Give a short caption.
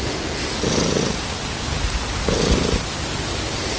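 Domestic cat purring faintly.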